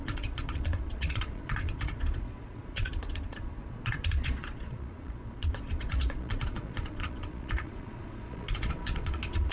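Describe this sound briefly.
Typing on a BM43 40% mechanical keyboard fitted with Ms Piggy switches: a continuous run of keystrokes coming in quick bursts with brief pauses.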